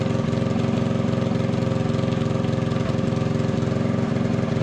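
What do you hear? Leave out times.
Drift go-kart's small petrol engine idling steadily, with no revving or change in speed.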